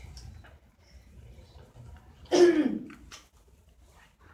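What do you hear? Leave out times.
Low murmur of people talking quietly in a small meeting room.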